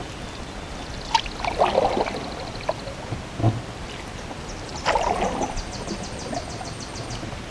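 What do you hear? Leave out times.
Canoe paddle strokes on calm water.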